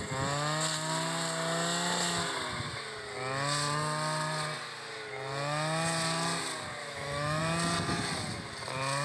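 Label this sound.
brush cutter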